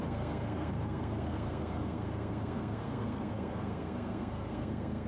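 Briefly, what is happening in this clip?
Steady low mechanical rumble with a hum.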